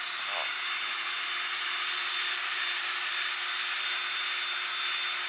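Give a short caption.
DeWalt power tool running steadily as it is pressed against a dog as a massager.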